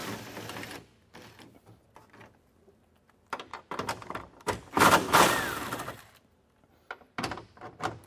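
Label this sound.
impact driver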